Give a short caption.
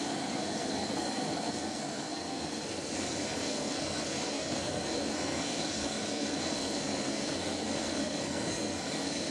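Boeing 737-200's Pratt & Whitney JT8D turbofan engines running at idle.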